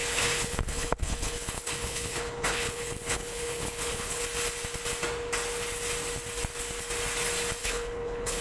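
Electric arc welding on a steel lift frame: a steady noisy hiss with a steady humming tone underneath, broken by a few sharp knocks about a second in.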